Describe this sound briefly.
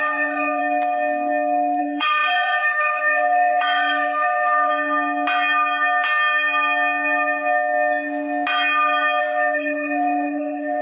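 Several church bells ringing together, heard close up inside the belfry.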